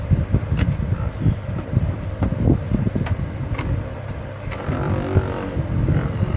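A toy spinning top whirring and rattling as it spins across a plastic stadium floor, with a marker pen tip pressed against its spinning face, and scattered sharp clicks and knocks throughout.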